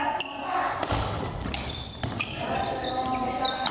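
A badminton doubles rally on a wooden gym floor: rackets strike the shuttlecock sharply several times, with thudding footsteps and squeaking shoes as the players move and lunge. The hall gives it a roomy sound.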